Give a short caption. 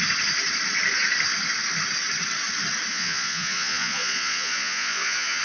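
Battery-powered toy train running on plastic track: a steady high whir from its motor, with irregular low clatter from the wheels and cars on the track.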